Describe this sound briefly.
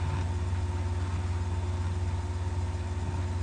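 Steady low hum, with faint steady higher tones over it: constant background noise in the recording.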